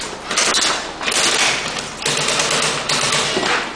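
Airsoft guns firing several short bursts of rapid clicking, each under half a second long.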